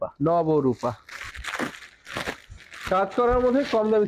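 Clear plastic packaging crinkling as a wrapped three-piece dress set is handled and a garment is drawn out of its plastic bag, a rustle lasting about two seconds in the middle.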